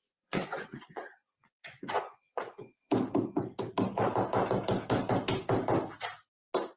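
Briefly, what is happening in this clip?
Knife chopping raw meat on a wooden cutting board.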